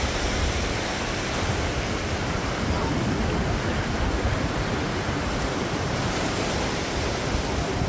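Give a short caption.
Ocean surf washing steadily onto the beach, with wind blowing across the microphone.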